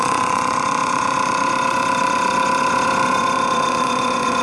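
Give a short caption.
Common rail injector test bench running, its motor-driven high-pressure pump humming with a steady whine and a rapid ticking from the diesel injectors being fired.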